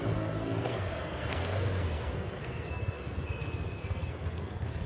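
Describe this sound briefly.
BMW R1150R's flat-twin engine running on the road as the bike is ridden past, mixed with road traffic and wind on the microphone.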